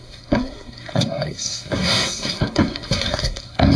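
Wet squelching of hands working marinade into a raw pork shoulder, with a sharp knock near the end.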